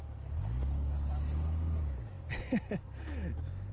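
A car engine revving: the pitch climbs about half a second in, holds, then drops back about two seconds in. The vehicle is bogged down and trying to drive out of where it has sunk.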